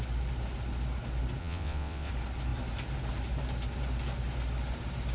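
Steady low rumble of a moving vehicle heard from inside the cabin: engine and tyres running on wet pavement, with a hiss over the rumble.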